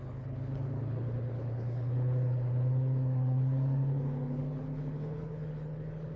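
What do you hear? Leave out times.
Nissan 4x4's engine pulling in low gear as the vehicle crawls up a trench with its differential lockers engaged.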